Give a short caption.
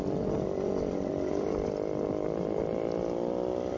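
Motorcycle engine running under way, heard from the saddle, with wind on the microphone.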